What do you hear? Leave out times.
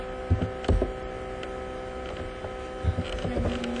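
Computer keyboard keystrokes and clicks as a spreadsheet formula is typed in. A few scattered clicks.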